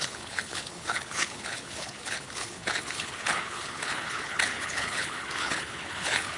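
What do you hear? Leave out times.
Footsteps of several people walking on a dirt and gravel path, a faint run of soft steps throughout.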